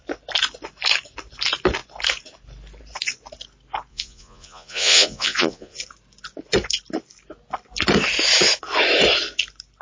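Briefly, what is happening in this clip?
Close-up mouth sounds of a person eating: crisp crunching and chewing, with many small sharp crunches and several louder, longer bouts of crunching. The food is fried crackers and rice with curry, eaten by hand.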